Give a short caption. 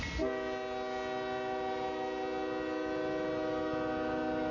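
Locomotive air horn sounding two long, steady chord blasts.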